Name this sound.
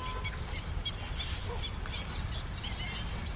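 birds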